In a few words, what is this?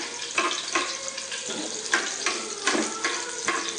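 frying pan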